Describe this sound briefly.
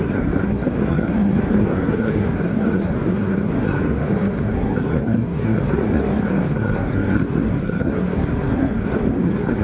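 Electric motor and propeller of a GWS Slow Stick RC airplane, heard from the camera mounted on it in flight: a loud, steady motor drone with air rushing past.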